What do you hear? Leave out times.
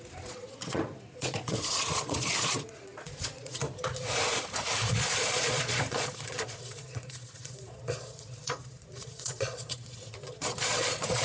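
Granular laundry powder being spread and worked by a rubber-gloved hand over the wash load, a gritty rustling and crinkling that comes in irregular bursts.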